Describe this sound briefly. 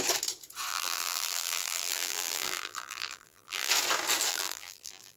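Crinkly plastic wrapper being unwrapped and torn open by hand, in several bursts of crinkling and tearing.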